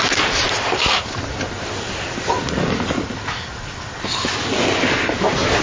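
Handling knocks from the camera being moved: one right at the start and another about a second in, followed by faint, indistinct rustling.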